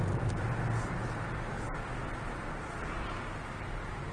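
Ford Fiesta ST driving at speed on a race track, its engine and road noise heard steadily from inside the cabin, easing off slightly after about a second.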